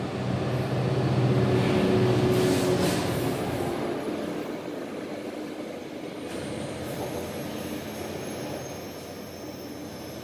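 Commuter train passing close by: the locomotive's engine hum is loudest about one and a half to two and a half seconds in, then the cars roll past on the rails with a thin, high wheel squeal in the second half.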